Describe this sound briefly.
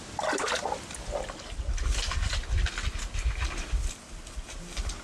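Water splashing and sloshing in a shallow pool, several irregular splashes with low rumbling thumps underneath.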